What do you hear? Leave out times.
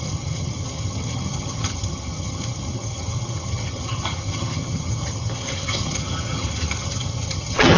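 Popcorn burning in a glass bowl around a red-hot metal ball.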